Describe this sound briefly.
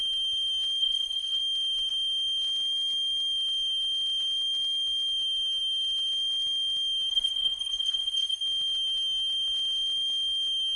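Steady test tone of about 3 kHz played from a vinyl test record, the wow-and-flutter test signal used to measure turntable speed variation. It holds one unbroken pitch over faint record surface noise.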